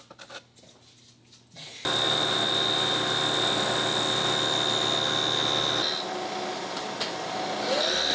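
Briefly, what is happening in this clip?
A few light clicks and taps of handling.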